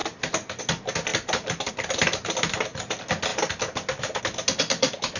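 Fast typing on a vintage full-size AT keyboard with a metal bottom plate: a dense run of sharp key clicks.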